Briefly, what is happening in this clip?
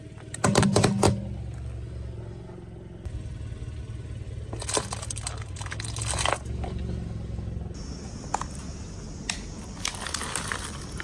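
Small coloured light bulbs cracking and popping one after another as a car's tyre rolls over them on asphalt, over the low rumble of the car creeping forward. There are about six sharp cracks.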